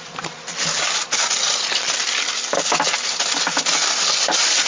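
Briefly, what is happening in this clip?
Plastic bag crinkling and rustling as it is handled and pulled off a bookshelf speaker.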